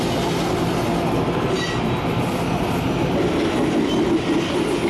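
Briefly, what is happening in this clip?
Passenger train cars rolling past on the rails, with a steady engine drone under the rumble of the wheels.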